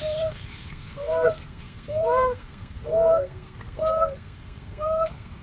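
An animal calling in a steady series: about seven short, clear, honk-like calls, roughly one a second, each with two close notes.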